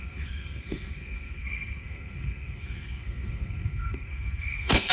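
A 9 mm (.35 calibre) AZTK Kong PCP air rifle, moderated with four baffles, fires one shot about four and a half seconds in: a single sharp loud crack, followed a moment later by a weaker crack and a short ringing tone. Before the shot only a steady insect buzz is heard.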